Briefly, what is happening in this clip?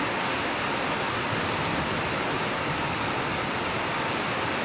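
Heavy rain pouring down, a loud, dense, steady hiss.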